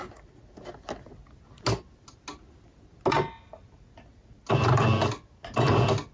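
Domestic electric sewing machine stitching in three short runs of about a second each near the end, starting and stopping between them, after a few scattered light clicks as the fabric is set in place.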